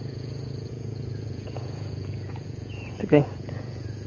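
Steady outdoor background of a low rumble with a thin, high, faintly pulsing insect drone above it, and a short voice sound about three seconds in.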